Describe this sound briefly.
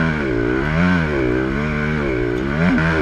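Motocross bike engine being ridden hard on a dirt track, its pitch rising and falling over and over as the throttle is opened and shut through the ruts.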